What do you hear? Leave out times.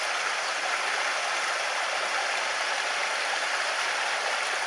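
Steady, even rush of flowing water with no breaks.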